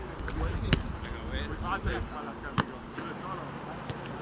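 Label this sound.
football kick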